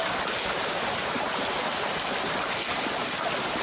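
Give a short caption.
Creek water flowing, a faint steady rush, with scattered light clicks over it.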